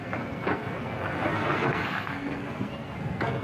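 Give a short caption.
A vehicle's engine running steadily under a rough rumble and rattle, as it drives over rocky ground.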